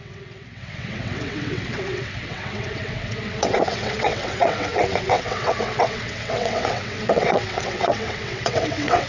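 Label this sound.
frying pan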